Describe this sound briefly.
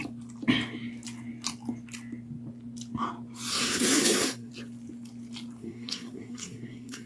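Close-miked eating of bibim-myeon, cold spicy mixed noodles.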